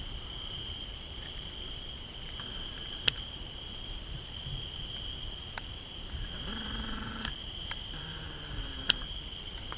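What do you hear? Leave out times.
Crickets trilling steadily, with about five sharp cracks from a distant fire popping.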